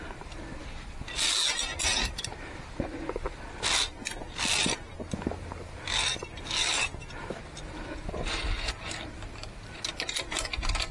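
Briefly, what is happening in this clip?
A climber's hands, sleeves and gear scraping and rubbing against rock and a steel via ferrata cable, in short bursts.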